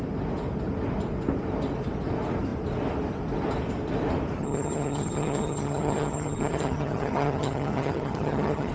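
Steady dense rumble of an underground rail station concourse and platform, with a thin high-pitched whine for about two seconds midway.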